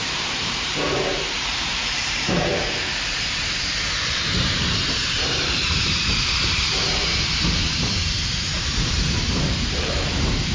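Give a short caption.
Victorian Railways D3-class steam locomotive hissing steam as it moves slowly past.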